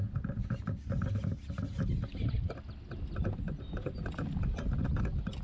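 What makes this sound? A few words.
fishing reel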